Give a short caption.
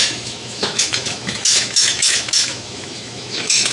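A PVC water pipe being cut by hand with a ratchet pipe cutter: a long run of short, irregular sharp rasping and clicking strokes.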